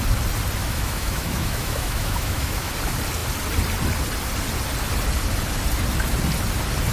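Floodwater of a swollen river rushing and churning past a bridge: a loud, steady noise with a deep rumble underneath.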